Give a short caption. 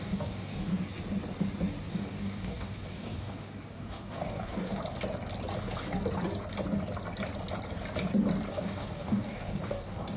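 Kitchen tap running into a sink as dishes are washed by hand, with several sharp knocks of dishware against the sink.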